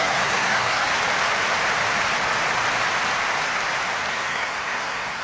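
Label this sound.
applause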